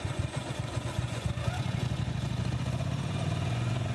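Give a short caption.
Motorcycle engine running while riding, with wind rush.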